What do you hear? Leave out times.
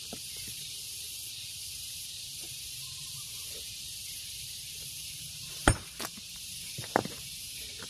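Hammer blows striking rock as stone is broken by hand.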